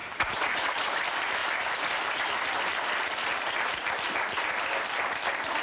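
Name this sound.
applause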